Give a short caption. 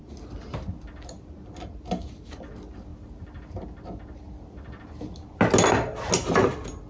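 Metal clinks and knocks from hand tools working at the bearing end of a steel drive axle shaft. They come in scattered taps.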